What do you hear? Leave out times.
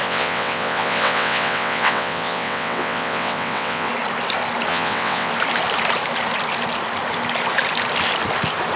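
Choppy river water washing and lapping, with a faint steady low engine drone from boats on the river.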